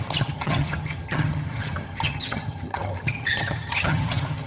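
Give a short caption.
Table tennis rally.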